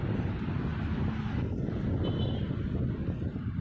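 Steady low rumble of heavy city traffic, with wind buffeting the microphone.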